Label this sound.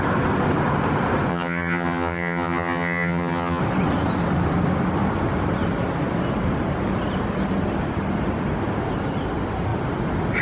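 crow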